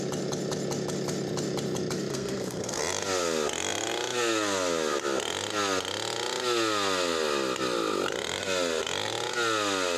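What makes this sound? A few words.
chainsaw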